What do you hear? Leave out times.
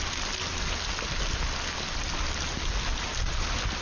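Steady rain falling, with many small drop ticks through a continuous hiss.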